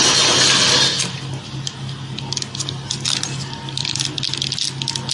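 Plastic shampoo sachet crinkling and crackling as it is squeezed out into a glass bowl: a rustle in the first second, then scattered crackles that come thicker about four seconds in.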